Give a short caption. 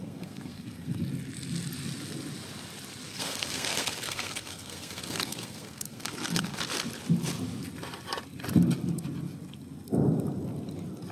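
A person eating close to the microphone.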